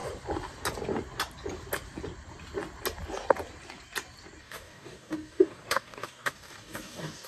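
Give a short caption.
A person chewing and biting a mouthful of chicken curry and rice, eaten by hand, with many irregular sharp mouth clicks.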